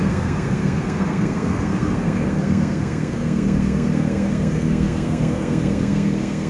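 Diesel locomotive of an approaching train, its engine a steady low drone.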